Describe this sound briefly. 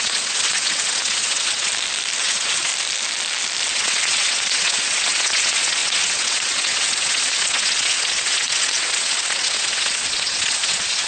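Lamb ribs, stuffed lamb roll and potato slices sizzling on a hot flat cooking stone: a steady hiss of frying fat and meat juices with fine crackling.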